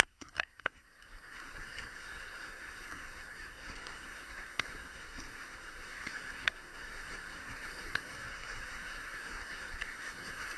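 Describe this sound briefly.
Fat-tyre bike ridden over a packed snow trail: a steady hiss of the wide tyres on snow.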